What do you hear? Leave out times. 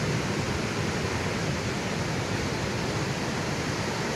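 Ocean surf: waves breaking and whitewater washing in, heard as a steady, even rush of noise with no distinct single crashes.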